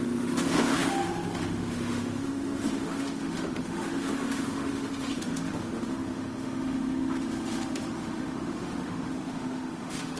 Fondamenta de la Misericordia, Venezia VE, Italy - Fondamenta de la Misericordia
Venice. Saturday morning.
Veneto, Italia, 17 September 2022, 12:00